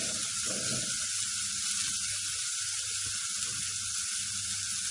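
Sliced onions frying in hot oil in an aluminium pot, a steady sizzle as they brown, stirred with a wooden spoon at first.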